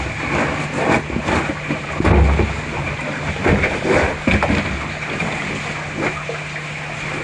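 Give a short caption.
Rustling and scraping of a caver's clothing and gear against rock as he moves on the rope.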